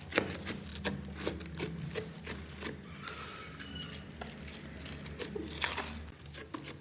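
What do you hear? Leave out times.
Foamy slime being squeezed and kneaded by hand in a glass dish, giving irregular wet crackles and pops as air pockets in the foam burst.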